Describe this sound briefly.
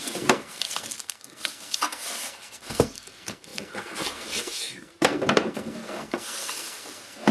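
Polystyrene foam packaging and a cardboard box being handled: rustling and scraping as the foam block is lifted out and turned over, with several sharp knocks along the way.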